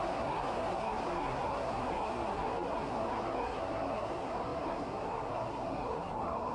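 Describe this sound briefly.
Electric motor and propeller of the S800 FPV plane running steadily in flight, heard from its onboard camera under a constant rush of wind noise.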